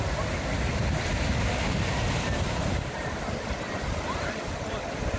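Sea surf breaking and washing onto a sandy beach, with wind buffeting the microphone; the buffeting eases about halfway through.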